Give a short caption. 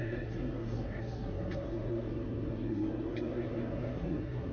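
Can-Am Maverick X3's turbocharged three-cylinder engine running at a steady, moderate speed, heard from inside the open cab as it drives along a dirt trail. Its pitch dips briefly a few times as the throttle eases, with scattered light rattles and clicks from the chassis.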